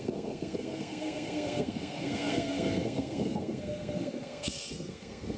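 Nankai Koya Line electric train running at Takidani station: a continuous rumble with faint steady tones running through it. A short, sharp hiss of air sounds a little before the end.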